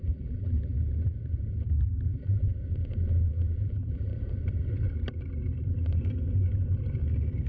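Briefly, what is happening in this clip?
A vehicle driving, heard from a camera mounted on it: a steady low rumble of engine and road noise, with small clicks and knocks scattered throughout.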